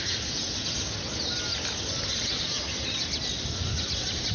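Outdoor rural ambience: a steady background hiss with a few faint bird chirps.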